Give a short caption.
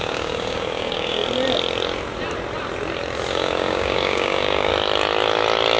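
A motor vehicle engine speeds up.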